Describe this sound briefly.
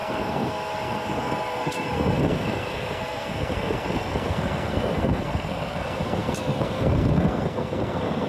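Hino Profia heavy truck's diesel engine idling steadily, with a steady whine above the engine note.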